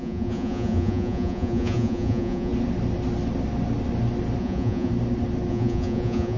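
Steady low mechanical hum with a few held tones, like a running machine or motor in the background, with a faint click about one and a half seconds in.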